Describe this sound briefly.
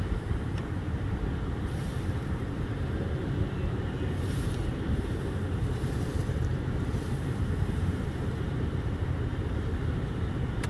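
Intermodal freight train's cars rolling past, a steady low rumble muffled by closed car windows.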